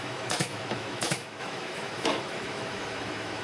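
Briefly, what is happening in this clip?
Pneumatic brad nailer firing into hardwood cabinet panels: about a dozen sharp single shots, some in quick pairs.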